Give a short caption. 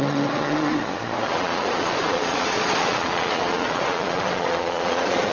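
Porsche car engines accelerating as the cars pull away from a standstill.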